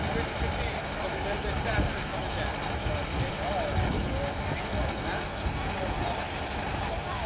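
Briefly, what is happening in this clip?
John Deere compact utility tractor's diesel engine running steadily at low revs, with faint voices in the background.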